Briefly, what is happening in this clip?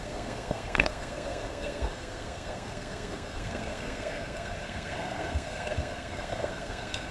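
Underwater ambience of a swimming pool heard by a submerged camera: a steady hiss with a faint hum of a few steady tones. A few faint clicks come through.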